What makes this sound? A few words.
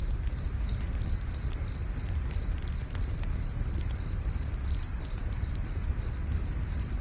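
cricket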